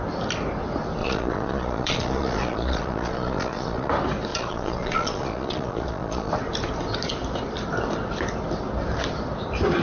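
Close-up sounds of someone eating sushi: soft chewing with scattered small clicks of wooden chopsticks. There are sharper knocks about one and a half and three and a half seconds in, and a louder handling clatter near the end.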